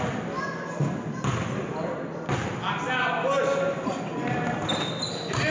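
Basketball bouncing on a hardwood gym floor, three slow bounces about a second apart, as a player dribbles at the free-throw line before the shot. Steady crowd chatter fills the gym throughout.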